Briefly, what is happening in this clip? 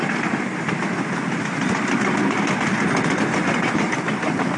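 Ride-on 7¼-inch gauge miniature steam train running along the track, heard from the car behind the locomotive: a steady rolling rush.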